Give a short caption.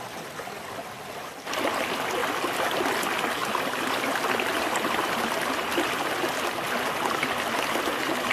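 Stream water flowing with a steady rush.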